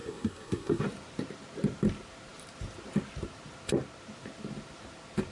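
Can-opener hook of a stainless steel credit-card multitool scraping and gouging into the edge of a wooden board, cutting curls of shavings: a run of irregular short scrapes and knocks, the loudest about three and a half seconds in.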